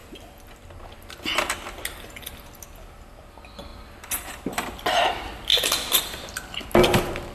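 A man drinking from a green glass bottle: soft gulping and mouth sounds, a cluster of them about two-thirds of the way in. Near the end comes one sharp knock, the loudest sound.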